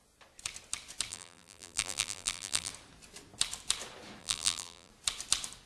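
Typewriter keys struck in quick bursts of a few strokes each, about five bursts with short pauses between.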